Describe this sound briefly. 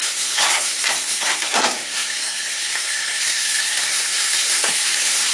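Ham, onion and potato stir-frying in a frying pan: a steady sizzle that slowly grows louder.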